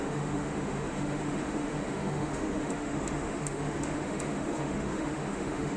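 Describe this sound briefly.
Steady drone of running engine-room machinery, with a low hum.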